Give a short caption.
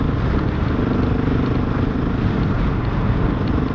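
Motorcycle engine running steadily while riding a gravel track, heavy wind noise on the microphone.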